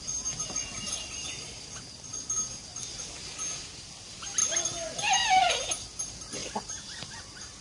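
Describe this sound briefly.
Brahma chickens clucking and chirping as they forage, in short scattered calls.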